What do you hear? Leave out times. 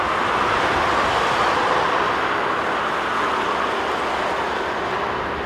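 Airbus A330-300's Rolls-Royce Trent 700 turbofans running at taxi power, a steady jet hum.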